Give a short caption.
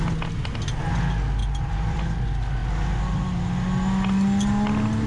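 Supercharged 3.5-litre V6 of a Lotus Exige 380, heard from inside the cabin under hard track driving. The engine note climbs through the revs and drops sharply at each gearshift.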